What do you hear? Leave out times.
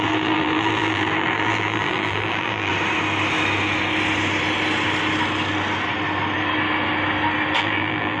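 Steady running drone of vehicles on a highway, with a constant low hum throughout.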